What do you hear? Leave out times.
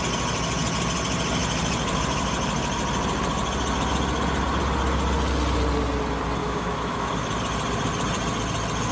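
Case IH 7140 Magnum tractor's six-cylinder diesel engine running steadily as the tractor is driven.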